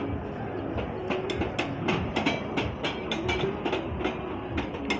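Footsteps wading through floodwater: an irregular run of sloshing splashes, several a second.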